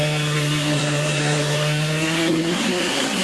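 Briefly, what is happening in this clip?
A 4.6-litre Jeep stroker inline-six running on an engine dyno.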